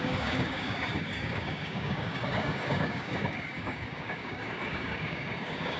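Suburban passenger train's carriages passing close by at speed: a steady rolling rumble with wheels clacking over the rail joints.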